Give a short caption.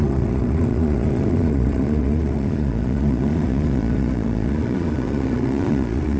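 Three Triumph air-cooled parallel-twin motorcycles idle together with a steady, loud exhaust note: a Bonneville and a Thruxton 900 on sports pipes, and a Scrambler with an Arrow 3-into-1 exhaust that is drowned out by the other two.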